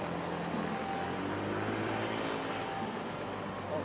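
City street traffic noise: a motor vehicle's engine hum close by, strongest around the middle, over the steady rumble of road traffic, with passers-by's voices mixed in.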